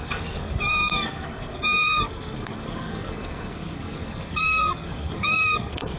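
Kitten meowing, five short high-pitched meows spaced over a few seconds, two of them close together in the second half. A sharp click sounds near the end, the loudest single moment.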